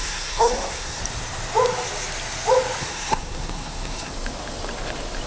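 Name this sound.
dog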